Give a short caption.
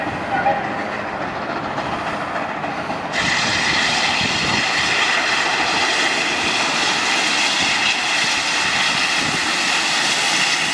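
4-8-2 steam locomotive No. 2685 hauling a passenger train, running with a steady loud hiss of steam over a low rumble.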